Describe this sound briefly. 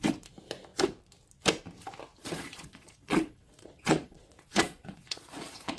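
Green slime being squeezed, stretched and pressed by hand: an irregular run of wet squelches, pops and crackles as air pockets in it burst.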